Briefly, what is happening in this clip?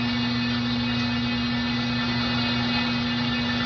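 Floor drill press running with a steady hum while its bit drills into the wall of a round steel tube.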